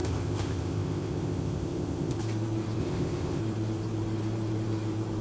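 A steady low hum, with a few faint light clicks as the replacement laptop screen panel is handled and positioned in the lid.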